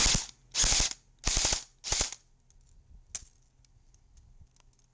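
Echo 1 MP5-A5J airsoft gun firing four short bursts of automatic fire, each shorter than the last, then only a few faint clicks. The gun has jammed.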